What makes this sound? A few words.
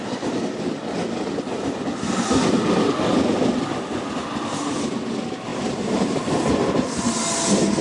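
electric train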